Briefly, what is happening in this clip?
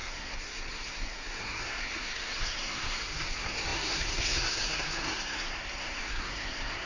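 Rushing whitewater of the McKenzie River's rapids, heard close to the water surface from a kayak.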